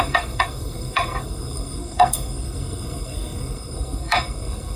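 Steamed milk poured from a stainless steel pitcher into a cup of espresso: quiet, with a few small clicks and ticks over a low steady hum, the sharpest about four seconds in.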